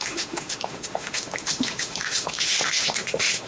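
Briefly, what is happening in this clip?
Cats eating canned wet cat food: dense, quick wet chewing and licking clicks at a plate and from fingers, in clusters.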